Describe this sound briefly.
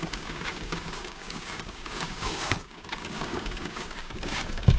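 Rustling and handling of a fabric backpack as a tablet in its case is pulled out, over a steady hiss of rain falling on the truck's camper shell.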